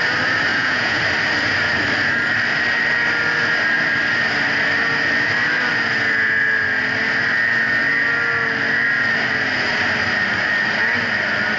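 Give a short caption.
Snowmobile engine running steadily while riding through deep powder snow, its pitch wavering slightly up and down with the throttle.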